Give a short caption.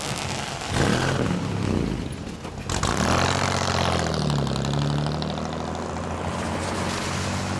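Several old cars and a flatbed tow truck driving past one after another, their engines rising and falling in pitch as they pull away and go by.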